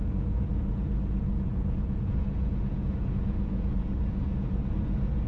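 Steady low drone of a semi-truck's diesel engine and road noise heard from inside the cab while cruising on the highway.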